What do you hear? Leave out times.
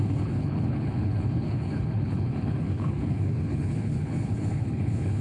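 Steady loud roar inside the cabin of an Airbus A350 climbing after takeoff: engine and airflow noise.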